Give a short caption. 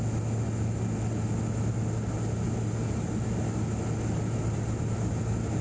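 Cabin noise of a de Havilland Canada DHC-6 Twin Otter on landing approach, its two Pratt & Whitney PT6A turboprop engines and propellers running: a loud, steady drone with a strong low propeller hum and a thin high whine above it.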